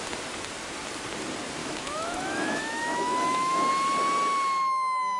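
A steady hiss of water spraying from a fire hose, with a siren wailing up in pitch from about two seconds in. The spray cuts off near the end, leaving the siren alone as its pitch slowly falls.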